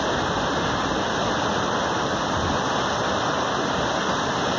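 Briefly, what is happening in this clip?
Steady, unbroken rush of sea surf breaking on the rocks below the cliffs.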